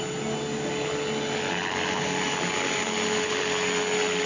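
Miniature Aircraft Furion 450 6S electric RC helicopter flying: its motor and rotors give a steady whine at one pitch over a rushing blade noise. The sound grows steadily louder as the helicopter comes in low and close.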